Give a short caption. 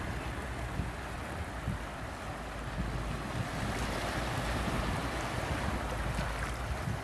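Shallow sea water washing over a flat rocky shore, with small waves breaking farther out.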